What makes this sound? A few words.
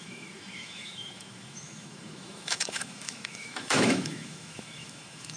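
birds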